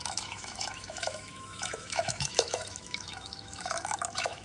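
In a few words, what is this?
water pouring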